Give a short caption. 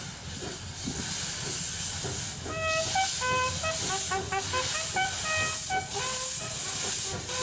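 Narrow-gauge steam locomotive.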